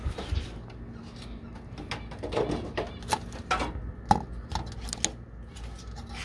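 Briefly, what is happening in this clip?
Irregular light clicks and knocks of handling around wire-mesh pigeon cages, over a faint low steady hum.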